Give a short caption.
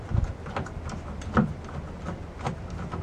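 Screwdriver turning the terminal clamp screw of a solar charge controller, tightening it down onto a battery lead: a series of irregular light clicks.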